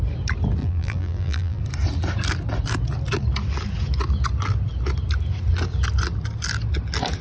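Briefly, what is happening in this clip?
Cooked crab shells being cracked apart by hand and crunched and chewed up close: a run of irregular sharp cracks and snaps.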